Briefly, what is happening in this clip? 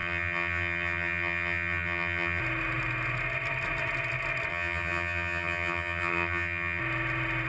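Top Alcohol Dragster engine idling loudly and steadily, heard close up from a camera mounted on the car, its low note swelling and easing a few times.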